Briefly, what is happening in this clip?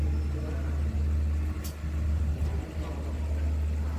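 Diesel engine of a train standing at a station, idling: a steady low drone.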